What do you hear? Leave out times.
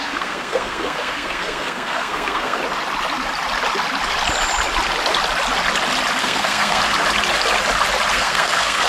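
The Pulsnitz river running.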